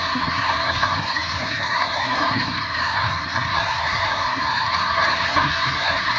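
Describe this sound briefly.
Kubota DC-105X combine harvester running as it cuts rice some way off: its diesel engine and threshing machinery make a steady, even drone.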